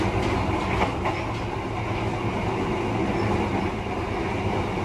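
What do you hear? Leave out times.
Argo Semeru passenger train running along the track: a steady rumble of wheels on rails.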